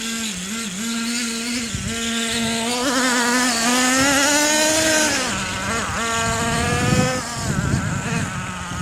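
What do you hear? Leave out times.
Traxxas T-Maxx RC monster truck's two-stroke nitro glow engine, revving up and down in a high, buzzing whine as the truck drives.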